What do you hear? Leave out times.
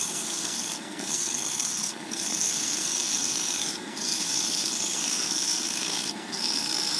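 Wood lathe running while a turning gouge cuts a spinning blank of glued wooden rings, a steady scraping, hissing cut over the motor's hum.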